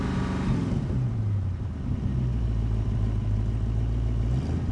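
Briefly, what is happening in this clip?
Ford 289 small-block V8 idling.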